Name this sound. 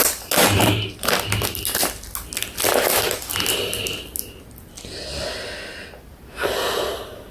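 plastic bag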